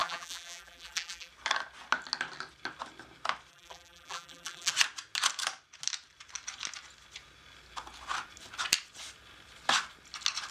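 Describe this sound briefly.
A dog nosing and pawing at a plastic Nina Ottosson treat puzzle: plastic blocks and lids clatter, click and scrape against the board in irregular bursts, mixed with the crunch of kibble being eaten.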